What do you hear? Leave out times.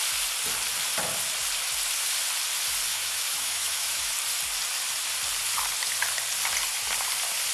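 Mussels in their shells sizzling in a hot pan of sautéed ginger, onion and tomato: a steady sizzle with scattered pops and clicks.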